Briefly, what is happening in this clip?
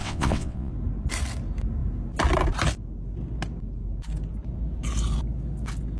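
Crinkles, clicks and scrapes of plastic and paper food containers and pastries being handled, some in quick clusters, over a steady low rumble.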